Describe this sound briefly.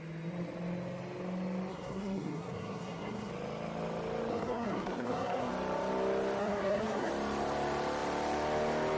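2008 Dodge Challenger SRT8's 6.1-litre Hemi V8 through a Magnaflow exhaust, run under load on a chassis dyno.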